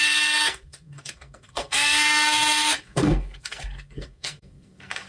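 Small cordless electric screwdriver running in two short bursts of about a second each, with a steady whine, backing out the safety screws from a hot glue gun's plastic housing. A sharp knock follows, then a few light clicks of handling.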